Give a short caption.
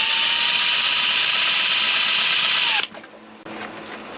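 Power drill with a nut-driver bit tightening the screw of a stainless steel worm-drive hose clamp on flexible ducting.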